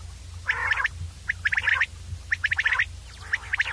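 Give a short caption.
Common quail calling over and over in short, quick notes that come in clusters.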